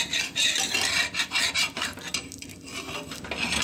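A spatula scraping and rasping against a tawa in quick, irregular strokes as it works under the edge of a cooked dosa to loosen it for flipping. The scraping stops near the end.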